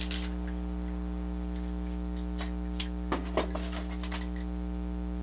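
Steady mains hum, with a scattering of light clicks and taps from hands handling paper and a ballpoint pen on a work surface. The strongest taps come about three to three and a half seconds in.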